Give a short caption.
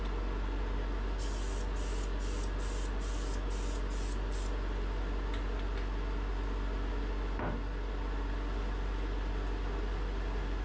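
Preval aerosol spray gun hissing in rapid runs of short bursts, in two spells, as the last coat of tub refinishing coating is sprayed and its edges feathered, over a steady background hum.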